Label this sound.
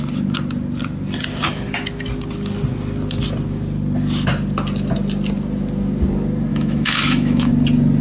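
Lego bricks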